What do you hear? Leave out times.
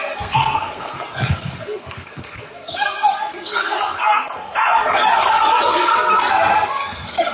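A basketball dribbled on a hardwood gym floor, with the crowd's voices in the background.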